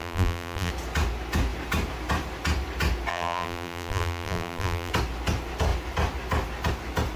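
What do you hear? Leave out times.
Knife chopping green shallot (scallion) on a wooden cutting board.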